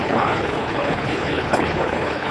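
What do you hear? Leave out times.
Steady outdoor wind and surf noise with faint, indistinct voices of people talking in the background.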